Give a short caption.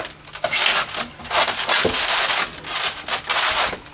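Foilboard polystyrene foam insulation panel rubbing and scraping against the bus's steel wall frame as it is pushed and pressed into place by hand.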